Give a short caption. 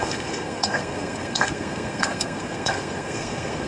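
Metal ladle clinking against a metal cooking pot as the contents are stirred.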